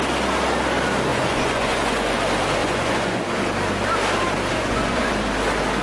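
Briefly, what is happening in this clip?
Ocean surf breaking steadily on a beach, with wind rumbling on the microphone.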